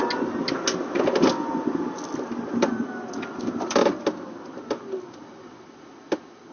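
Tesla electric car heard from inside the cabin while driving: a faint motor whine gliding down in pitch and road noise that fade away as the car slows, with scattered clicks and rattles.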